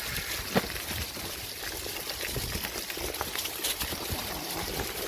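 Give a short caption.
Bicycle tyres rolling over a path covered in dry fallen leaves.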